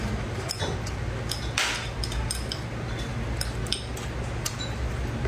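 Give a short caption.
Eating at close range: chopsticks clicking and scraping on a ceramic plate, with chewing of rice and braised fish, many short sharp clicks throughout.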